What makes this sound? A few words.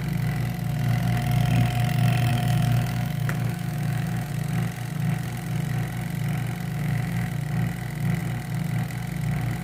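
electric motor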